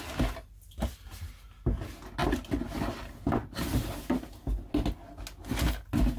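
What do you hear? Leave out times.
A plastic model kit's cardboard box and bagged parts being handled on a workbench: irregular rustling with knocks and thuds as the box is lifted and set down.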